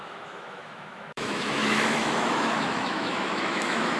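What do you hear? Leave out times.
Steady hum of road traffic.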